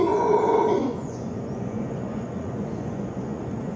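Mantled howler monkey roaring, loud for about the first second and then cutting off, leaving a lower steady din from the forest.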